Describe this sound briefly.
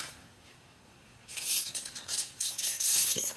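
Steel spanners and hand tools clinking and clattering as they are handled and laid out.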